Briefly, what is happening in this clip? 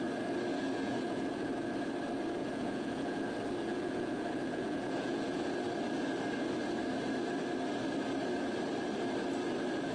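Shop heater running: a steady, unchanging noise with a faint constant whine.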